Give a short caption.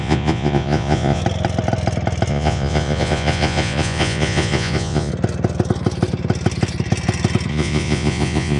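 WSK 125's single-cylinder two-stroke engine idling with a steady, even beat.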